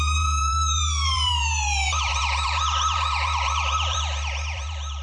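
Police car siren: one long wail rising and then falling, which switches about two seconds in to a fast, rapidly repeating yelp. A steady low rumble runs underneath.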